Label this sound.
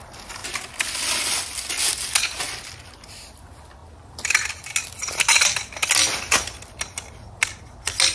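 tent pole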